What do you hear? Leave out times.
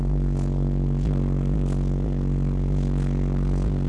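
Four Treo subwoofers in a ported box play a loud, steady, deep bass.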